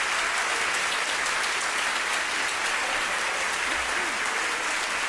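A large audience applauding steadily, a dense, even clatter of many hands clapping.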